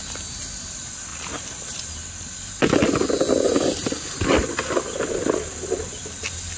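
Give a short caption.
Handling of spiny chestnut burrs on stony ground with a large blade: sharp clicks and brief rustling.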